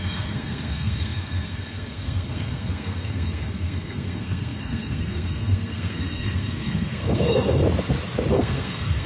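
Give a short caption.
Loaded double-stack container well cars rolling past on steel rails: a steady low rumble with high-pitched wheel squeal.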